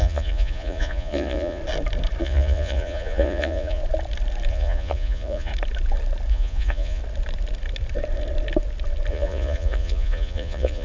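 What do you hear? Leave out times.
Underwater sound heard through a camera's waterproof housing while snorkeling over a reef: a steady muffled rush and low rumble of moving water, with scattered sharp clicks and crackles throughout.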